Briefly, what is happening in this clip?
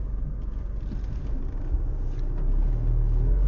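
Isuzu D-Max's 3.0-litre four-cylinder turbo-diesel pulling at low speed over rough off-road ground, with a constant deep rumble and revs that rise and fall. A few short knocks and clicks come through now and then.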